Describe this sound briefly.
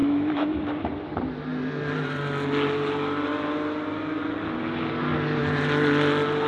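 BMW GT3 race cars at racing speed: the engines rise and fall in pitch through gear changes as the cars pass by, with a few sharp cracks at the shifts.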